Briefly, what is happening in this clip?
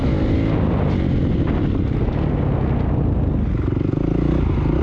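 Honda CRF four-stroke single-cylinder dirt bike engine running under way, its pitch rising and falling as the throttle is worked.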